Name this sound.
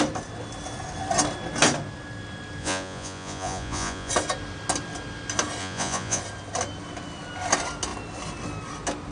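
cookware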